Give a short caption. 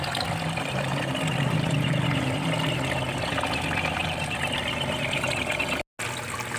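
Water trickling and splashing steadily into a fish tank from a filter return or aerator, with rising bubbles and a low steady hum underneath.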